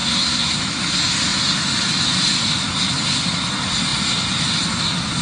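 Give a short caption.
Eurocopter EC145 rescue helicopter's twin turbine engines running steadily while it sits on the ground, with a constant high whine over a dense lower rumble.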